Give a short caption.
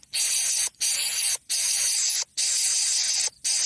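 Greater coucal nestling hissing while begging for food.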